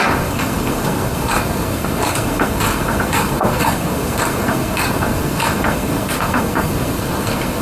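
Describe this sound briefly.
Light, irregular clicks and taps of small parts being handled while a headlight is fitted to a children's quad bike.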